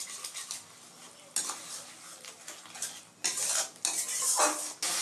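A spatula stirring and scraping a spice masala of onion, ginger-garlic, tomato and ground spices as it sizzles in a nonstick wok, in irregular strokes. This is the masala being fried down until cooked. About five seconds in, the sizzle rises to a steady, louder hiss.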